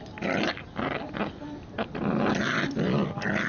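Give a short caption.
Two small dogs, one a grey schnauzer, play-fighting and growling in rough bouts with short breaks.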